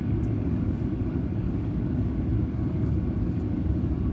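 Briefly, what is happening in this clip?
Cabin noise of a Boeing 737-900 on the ground with its CFM56 jet engines running.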